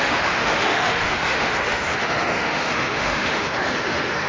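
Audience applauding: a dense, steady sound of many hands clapping that eases off slightly near the end.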